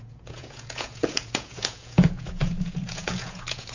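Clear plastic shrink-wrap crinkling and tearing as it is pulled off a sealed trading-card box, in sharp crackles, with a knock about halfway through.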